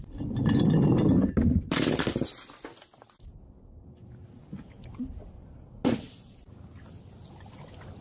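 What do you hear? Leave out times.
Objects dropped from a height striking the ground in turn: a sharp impact.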